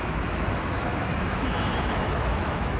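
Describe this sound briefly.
Steady outdoor city ambience: a low, even rumble of distant traffic.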